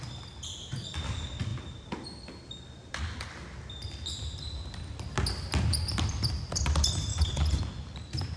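Basketball being dribbled on a hardwood gym floor, with repeated bounces and short high squeaks from sneakers on the court. The squeaks come thickest in the last few seconds.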